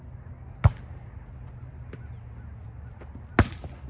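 Volleyball being struck by players' hands and arms during a rally: two sharp smacks about three seconds apart, with a fainter hit just before the end.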